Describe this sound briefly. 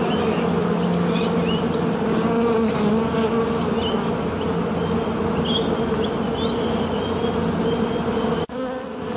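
Many honeybees flying at the hive entrances of a bee house, a steady, even buzzing hum.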